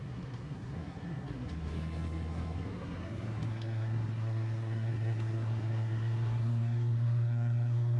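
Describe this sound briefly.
Land Rover Defender heard from inside the cabin, its engine pulling uphill over tyre noise on a wet road.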